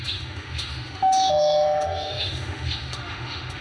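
Doorbell ringing ding-dong: a higher note about a second in, then a lower note, both ringing out for about a second. Birds chirp in short calls throughout, over a low steady rumble.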